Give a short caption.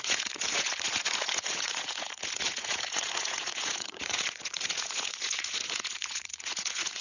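A small cardboard box handled and opened, with scattered clicks and tearing.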